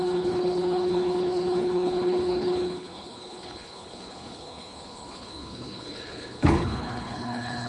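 110-ton single-phase CNC hydraulic press brake working a bend in a 4 ft length of quarter-inch steel. A steady pump whine drops off sharply about two and a half seconds in to a lower hum. A sharp knock comes near the end, followed by a steady hum of several tones.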